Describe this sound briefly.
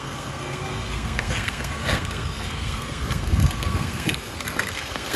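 Portland cement emptied from a torn paper sack onto a heap of sand, the paper crackling and the powder sliding out.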